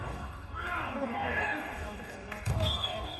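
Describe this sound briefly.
Basketball game sounds in a large gym hall: a ball bouncing and players shouting on the court.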